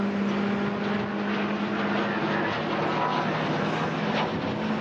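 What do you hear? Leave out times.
Historic GT and touring race car engines running at speed on a circuit, loud throughout.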